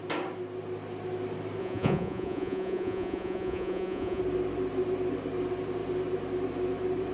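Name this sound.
hammer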